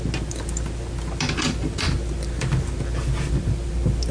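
Light metallic clicks and taps of a braided fill hose's Foster quick-disconnect coupler being handled and lined up with an air rifle's fill fitting, a few scattered clicks with the clearest between one and two seconds in, over a steady low hum.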